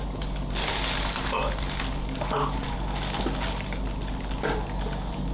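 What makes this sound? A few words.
human voice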